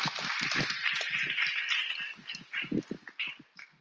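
Audience applauding, dying away in the last second.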